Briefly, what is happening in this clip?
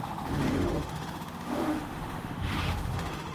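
Motor of a homemade mini toy tractor running steadily as it drives along pulling a loaded trailer.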